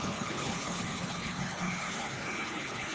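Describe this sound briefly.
A tractor's diesel engine drives past on a wet street.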